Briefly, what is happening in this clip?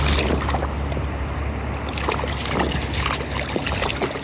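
A dog wading through shallow river water.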